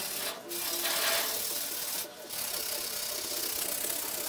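Sandpaper rubbed by hand over the steel head of an antique axe: a steady hiss of strokes, broken by two short pauses about one second and two seconds in.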